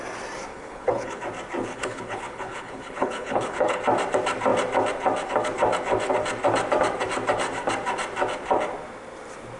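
Hand block plane shaving the end of a mahogany cross-member in short, quick strokes, about three a second, starting about a second in and stopping near the end. The plane is trimming off a ridge left by the router bit.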